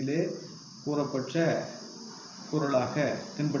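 A man speaking Tamil in three short phrases with brief pauses, over a steady high-pitched hiss that runs throughout.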